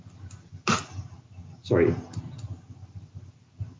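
Computer mouse clicks while changing slides: one sharp click about a second in, with a few faint ticks around it.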